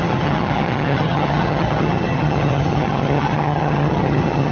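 Jet engines of a Boeing 757-300 airliner at takeoff power as it climbs away: a loud, steady rumble with no breaks.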